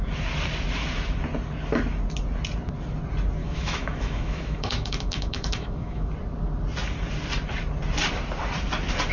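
Close handling sounds of small objects: soft rustling with scattered light clicks and taps. About halfway through comes a quick run of half a dozen sharp clicks, then more rustling and shuffling near the end.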